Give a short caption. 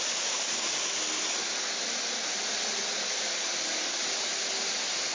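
The Haha no Shirataki waterfall: water falling onto rock in a steady rushing hiss.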